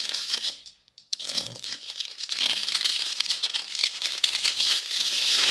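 Clear plastic wrap crinkling and crackling as it is peeled off a plastic appliance body, with a short break about half a second in.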